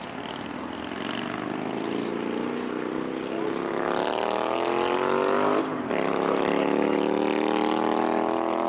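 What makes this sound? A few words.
vehicle engine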